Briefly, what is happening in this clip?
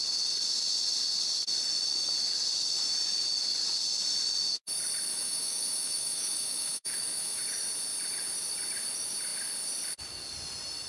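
Rainforest insect chorus: steady high-pitched shrilling and trilling, changing abruptly several times.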